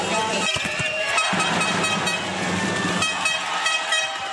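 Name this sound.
fan horn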